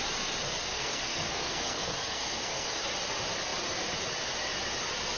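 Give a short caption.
SL Hitoyoshi steam train running, a steady hiss-like rush of noise.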